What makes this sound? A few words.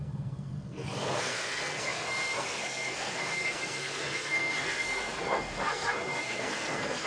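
blower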